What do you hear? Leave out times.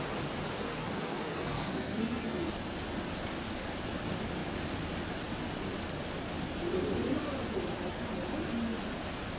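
Steady, heavy rain.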